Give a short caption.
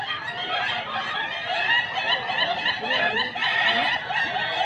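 Several ayam ketawa roosters crowing at once. Each crow is a long run of quick, rapidly repeated notes that sound like a person laughing, and the crows overlap into continuous chatter.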